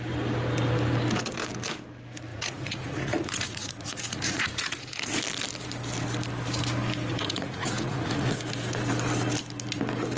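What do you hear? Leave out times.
Blue utility knife working along the taped edge of a cardboard router box.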